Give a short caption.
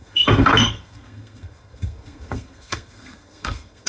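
Wooden rolling pin rolling out a sheet of puff pastry on a wooden chopping board: irregular rubbing strokes and knocks of wood on wood.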